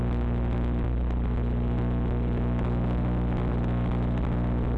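Loud, unchanging low electrical hum with a stack of steady overtones, typical of the buzz on an analog FPV video link's audio channel. The drone is disarmed, so its motors are not running.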